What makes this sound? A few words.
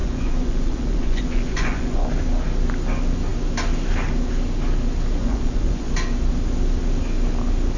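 clicks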